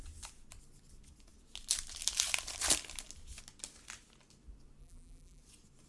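Crinkling and tearing of a baseball card pack's wrapper, loudest about one and a half to two and a half seconds in, with light clicks and rustles of cards being handled.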